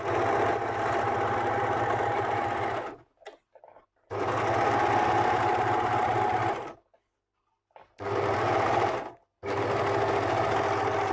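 Overlocker (serger) running in four runs with short stops between them, overcasting a single cut edge of a seam allowance.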